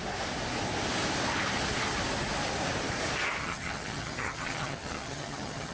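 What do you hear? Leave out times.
Hurricane eyewall wind blowing hard with driving rain, the gusts buffeting the microphone.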